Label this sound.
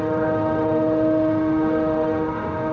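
train horn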